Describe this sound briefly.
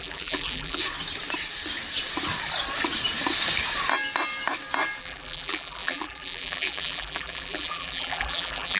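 Food frying and sizzling in a pan while it is stirred, a utensil repeatedly scraping and clicking against the pan.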